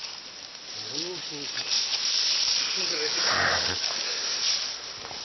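Leafy branches and undergrowth rustling and swishing as people push through the brush, with a couple of short voice sounds about a second in and around three seconds in, the second followed by a louder burst.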